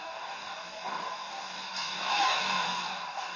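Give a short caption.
Ice hockey play on a rink: skate blades scraping the ice and sticks and puck clacking, with one sharp crack.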